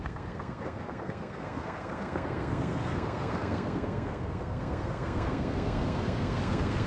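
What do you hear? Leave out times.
Ocean surf washing up a shallow beach, with frothing foam and a wave breaking.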